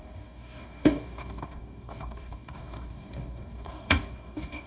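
Cookware knocking as drained spiral pasta is tipped from a metal colander into an empty pot: two sharp knocks, about a second in and about four seconds in, with light clicks between.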